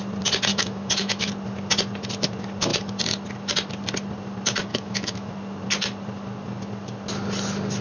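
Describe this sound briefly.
Sharp clicks, single and in quick clusters, from a ratchet-head torque wrench tightening the crankcase cover bolts on a 10 HP Briggs & Stratton engine, over a faint steady low hum.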